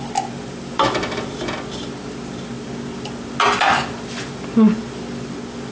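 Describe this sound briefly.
Kitchen clatter as a silicone spatula scrapes a tin can of sweetened condensed milk and the can and utensils knock against the pot and counter: a handful of separate sharp clinks and knocks.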